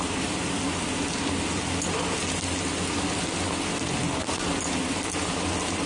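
Onions, green chillies and ginger-garlic paste frying in hot mustard oil: a steady sizzle with scattered sharp pops and crackles.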